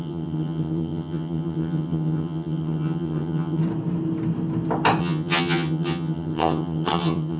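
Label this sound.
screwdriver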